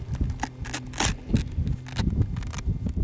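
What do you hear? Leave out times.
Irregular clicks and light taps from a crashed foam-and-plastic RC flying-wing airplane being handled and turned over in the hands, over a low rumble.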